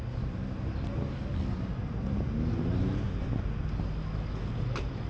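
Street traffic: vehicle engines running, one rising in pitch about two and a half seconds in, with wind on the microphone and a sharp click near the end.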